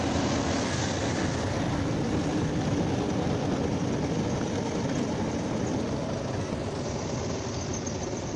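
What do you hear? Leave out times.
Steady engine and road noise heard from inside a moving auto-rickshaw, with vehicle horns tooting in the surrounding traffic.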